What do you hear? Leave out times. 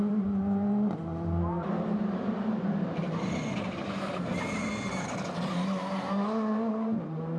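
R5 rally cars' turbocharged four-cylinder engines revving hard, the pitch repeatedly climbing and dropping with gear changes and lifts. There are several bursts of tyre squeal as the cars slide through tight corners.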